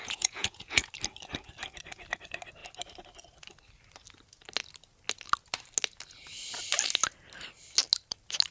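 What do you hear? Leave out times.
Close-up wet mouth sounds on a 3Dio binaural microphone's silicone ear: licking, smacking and clicking ASMR 'ear eating', opening with a quick regular run of tongue-flutter clicks. Soft breathy stretches come between scattered sharp wet clicks.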